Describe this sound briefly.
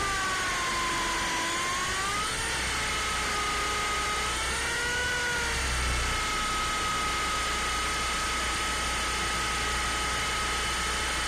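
Electric motor and rotor of an MJX F45 RC helicopter, heard through its own belly-mounted camera.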